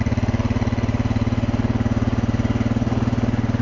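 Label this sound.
ATV engine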